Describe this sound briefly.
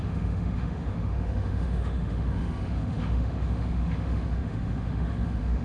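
Inside a Bombardier Comet IIM passenger coach running along the track: a steady low rumble of the wheels and running gear, with faint scattered clicks.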